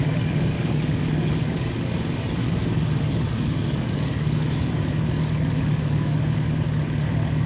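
Several vintage farm tractors and a garden tractor driving slowly past in a line, their engines running steadily with a low, even hum.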